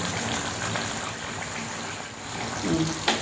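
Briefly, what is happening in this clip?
Fish curry with potatoes simmering in a nonstick kadai: a steady bubbling hiss with a few small pops.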